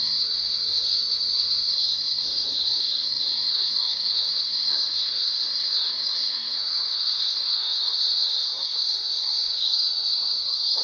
草楠, 埔里鎮桃米里, Nantou County - Early morning
Early morning, Cicadas sound, Bird sounds, Dogs barking
Zoom H2n